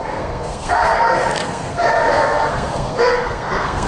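Deer-hunting hounds baying on a chase: three long bawls about a second apart.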